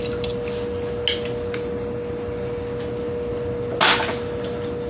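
Lemons being squeezed with a handheld lemon squeezer over a bowl: a few faint clicks, then one sharp knock about four seconds in as the squeezer is handled. A steady hum runs underneath.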